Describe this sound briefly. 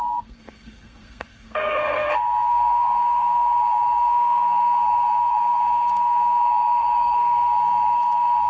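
Emergency Alert System tones coming through laptop speakers.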